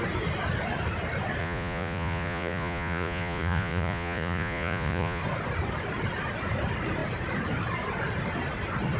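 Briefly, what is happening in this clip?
Steady rushing of a rain-swollen river pouring over a waterfall: an even wash of water noise with no breaks.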